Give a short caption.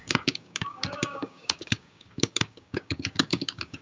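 Rapid keystrokes on a computer keyboard as a user name and password are typed into a login prompt.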